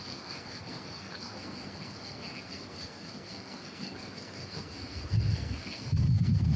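Insects chirring in a steady, high-pitched drone. Low rumbling bursts come in near the end and are louder than the chirring.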